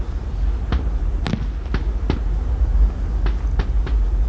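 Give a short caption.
Aerial firework shells bursting: about a dozen sharp bangs at irregular intervals.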